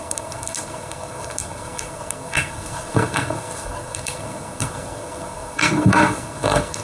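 Plastic K'nex rods and connectors clicking and snapping together as pieces are fitted by hand: scattered sharp clicks, with a louder cluster about five and a half seconds in and another click near the end.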